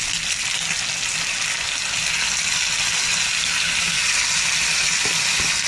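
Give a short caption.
Miso-marinated pork slices sizzling in a hot frying pan.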